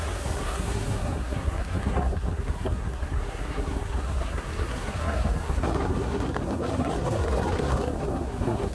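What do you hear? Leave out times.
Steady rush of wind and low road rumble of a car driving, heard from inside the car, with wind buffeting the microphone.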